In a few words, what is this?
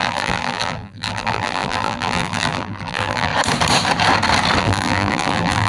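plastic packaging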